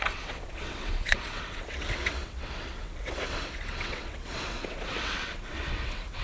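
Rustling and scattered small clicks as the foam flying-wing model is handled and turned over, rubbing against the onboard camera's microphone, over a low wind rumble. The electric motor is not running.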